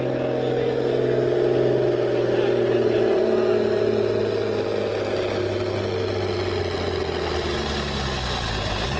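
International Harvester farm tractor's engine working under load while pulling a weight-transfer sled. It makes a steady drone whose pitch steps down about three and a half seconds in and sinks further near the end, the engine lugging down as the sled drags harder.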